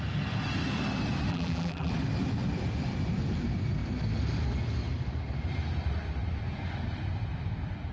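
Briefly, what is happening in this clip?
easyJet Airbus A319's twin CFM56 jet engines at take-off power during the departure roll.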